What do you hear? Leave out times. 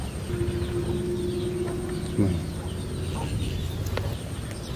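Aerosol spray can hissing as it coats a machete blade.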